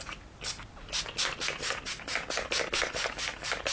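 Setting-spray pump bottle misting in a quick run of short spritzes, about five a second, starting about a second in.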